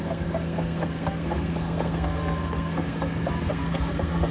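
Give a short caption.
Caterpillar AP655F tracked asphalt paver running, its diesel engine giving a steady low hum, with rapid irregular clicks and short squeaks from the machine over it.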